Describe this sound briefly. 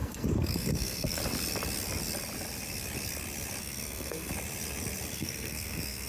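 Trek Super Marlin 5 mountain bike's rear freehub ratchet buzzing steadily while the bike coasts over a dirt trail.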